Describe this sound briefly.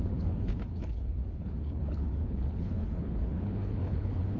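Road and engine noise of a moving vehicle heard from inside the cabin: a steady low rumble.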